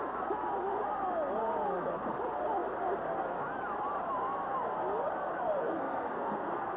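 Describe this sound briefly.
Game-show studio audience and contestants cheering and screaming at a jackpot win, many voices overlapping in one long unbroken din.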